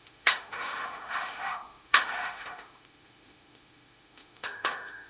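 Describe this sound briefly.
Bacon sizzling on a Blackstone steel flat-top griddle, while a metal spatula scrapes and clanks against the griddle top several times as the strips are flipped and pushed together.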